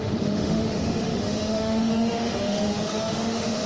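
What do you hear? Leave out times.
Several flat-track racing motorcycle engines running hard at once, their pitch rising and falling over and over as they overlap.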